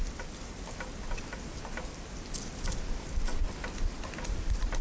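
Irregular light ticking and tapping, a few clicks a second, typical of small birds pecking seed on a feeder. Under it runs a low rumble of wind buffeting the microphone, swelling and loudest near the end.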